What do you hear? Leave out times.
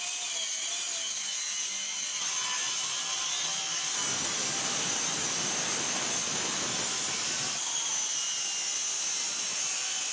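JLD corded circular saw ripping lengthwise through a wooden board with the blade set about 2 cm deep, motor whining under load and the blade cutting the wood. The motor pitch sags and recovers as the load changes.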